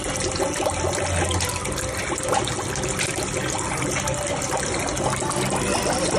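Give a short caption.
Water trickling and splashing steadily in a foot fish spa tank, with a low hum underneath.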